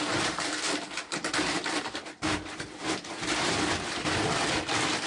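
A plastic sheet rustling and crinkling as it is handled and smoothed down, with small irregular crackles.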